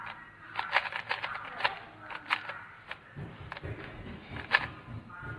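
Speed cube being turned fast: irregular quick plastic clicks and clacks as the layers snap round, with a low rumble underneath from about halfway.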